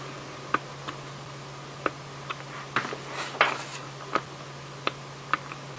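Plastic LEGO bricks clicking as they are handled and pressed onto a baseplate: scattered single sharp clicks about a second apart, over a faint low steady hum.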